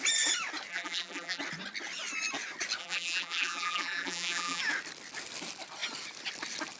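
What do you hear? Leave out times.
Mallard ducks quacking, many calls overlapping.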